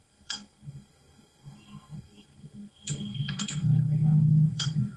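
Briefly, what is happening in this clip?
Computer mouse clicks against near silence.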